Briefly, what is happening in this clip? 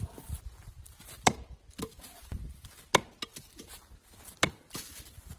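Axe chopping wood.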